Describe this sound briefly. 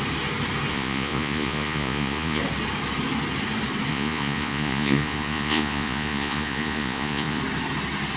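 A vehicle engine running steadily at an even speed as it drives along a road, with road and wind noise.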